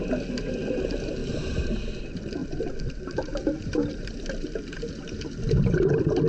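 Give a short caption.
Scuba regulator underwater.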